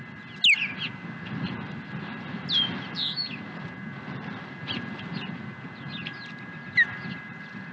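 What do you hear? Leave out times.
Osprey calling from the nest.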